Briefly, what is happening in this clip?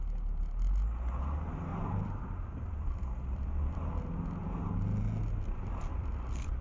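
Engine and road noise of a moving vehicle, picked up inside the cab by a dashcam microphone, with the engine note shifting pitch a few times.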